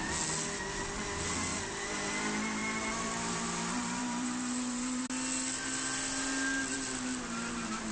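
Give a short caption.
Racing saloon car's engine heard from inside the cockpit.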